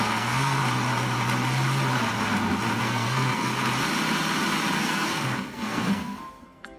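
Electric kitchen blender running at full speed, grinding the kimchi seasoning ingredients with water. The motor hum wavers in pitch, dips briefly and cuts off about six seconds in.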